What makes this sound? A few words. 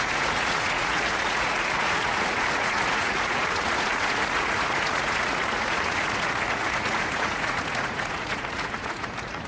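crowd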